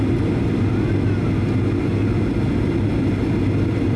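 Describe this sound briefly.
Cabin noise of a Boeing 737-800 in flight on approach, heard at a window seat beside the wing: the steady drone of its CFM56-7B turbofan engines and the airflow, even and unchanging, with a low hum and a few thin steady tones above it.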